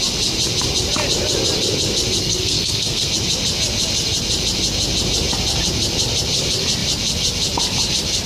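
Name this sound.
cicada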